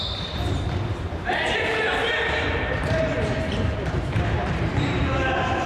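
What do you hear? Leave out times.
A futsal match on a wooden sports-hall floor: the ball is kicked and bounces over and over while players shout and call to each other, everything echoing in the large hall.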